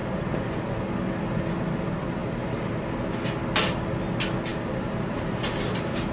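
Surgical instruments clinking as they are picked out of a metal instrument tray and laid on the table: a handful of light metallic clicks, the sharpest about four seconds in and a quick cluster near the end, over a steady low hum.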